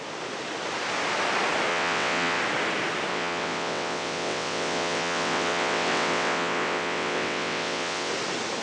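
A steady rushing noise with no rhythm or pitch, fading in over the first second or so and fading out at the end.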